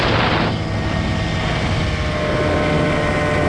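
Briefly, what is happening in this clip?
Old snowmobile's engine running at speed under heavy wind buffeting on the microphone.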